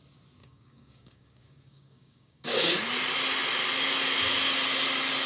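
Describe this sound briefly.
A click.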